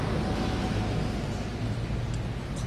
El Prado - Trafico cercano
Registrado por: Bernarda Villagomez